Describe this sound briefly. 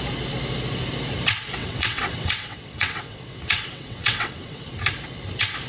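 Knife chopping green bell pepper on a plastic cutting board.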